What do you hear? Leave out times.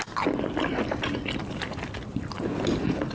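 Close-miked eating: wet chewing of chewy rice cakes and saucy noodles.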